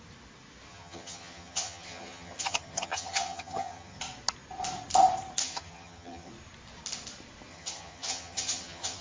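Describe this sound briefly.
Mustard seeds starting to pop in hot oil in a wok.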